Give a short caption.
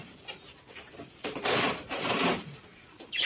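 Pet budgerigars and cockatiels giving short chirps and calls now and then, mixed with sharp metallic clinks and rattles of a wire cage being tapped with a stick.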